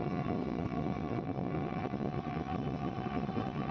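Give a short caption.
Steady rush of wind and road noise from a bicycle rolling along a paved road.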